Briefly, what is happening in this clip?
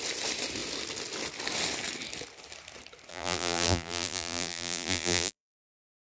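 Packaging crinkling and rustling as a kettle is unwrapped from its box.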